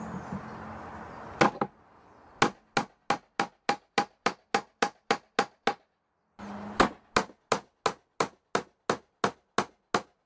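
HOTO claw hammer driving a nail into wood: one blow, then two runs of quick, even hammer blows about three a second, with a short pause between the runs.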